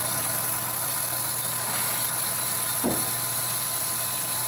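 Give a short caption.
Bandsaw sawmill running with its blade cutting through a mahogany log.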